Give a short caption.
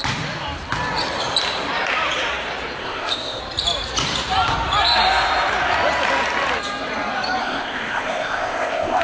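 Volleyball rally: a series of sharp smacks of the ball off hands and arms.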